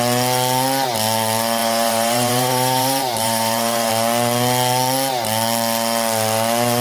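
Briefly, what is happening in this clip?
Chainsaw running under load, cutting trembesi wood.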